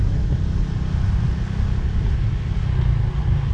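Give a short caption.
Motorcycle engine running steadily while riding, heard from the rider's own bike, over a low, constant rumble.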